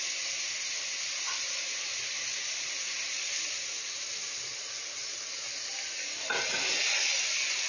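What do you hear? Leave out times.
Mixed vegetables (carrots, green beans, tomato and cauliflower) sizzling in oil in a pot, with a steady hiss. A metal spoon scrapes and stirs them in spells of quick strokes, with only the sizzle between.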